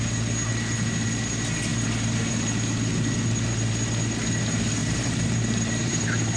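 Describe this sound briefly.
Military helicopters running on the ground with engines started and rotors turning. It is a loud, steady low drone under a constant high turbine whine.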